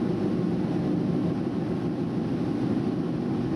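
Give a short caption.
Diesel express train running, heard from its front observation seat: a steady engine drone over wheel-on-rail running noise.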